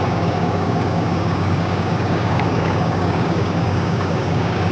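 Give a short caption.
A small motor boat's engine droning as it runs past, over the splashing of its bow wave and the choppy sea.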